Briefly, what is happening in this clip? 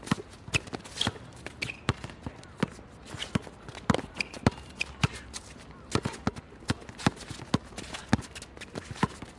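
Basketball dribbled on a hard outdoor court: a run of sharp, irregular bounces, some loud, as the ball handler works against a defender.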